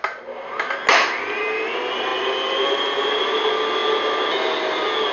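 Stand mixer with a paddle attachment beating egg yolks into creamed butter and sugar in a glass bowl. A sharp click about a second in, then the motor comes up to speed and runs steadily, winding down near the end.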